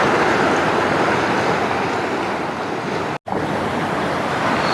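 Steady rush of surf on a rocky shore mixed with wind. It drops out abruptly for a split second about three and a half seconds in, then a similar, slightly quieter outdoor rush resumes.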